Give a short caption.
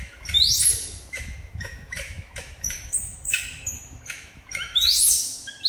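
Baby macaques giving repeated short, high, rising squeaks and chirps as they wait for the quail eggs being peeled, with light clicks of eggshell cracking and peeling by hand in between.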